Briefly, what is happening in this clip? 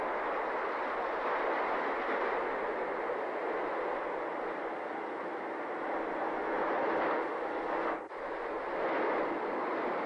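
Steady rumbling clatter of a roller coaster train running along its wooden track.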